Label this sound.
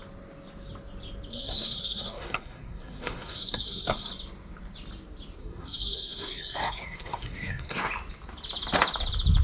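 bird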